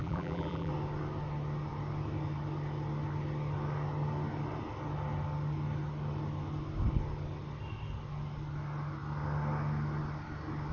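A steady low mechanical hum, with a brief knock about six and a half seconds in.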